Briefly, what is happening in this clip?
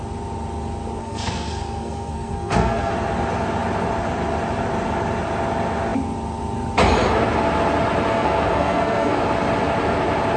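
Colchester Mascot 1600 gap-bed lathe running with a steady electric hum.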